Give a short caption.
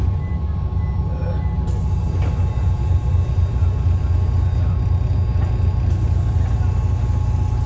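City bus running, heard from inside the cabin: a steady low engine and road rumble with a thin constant whine over it.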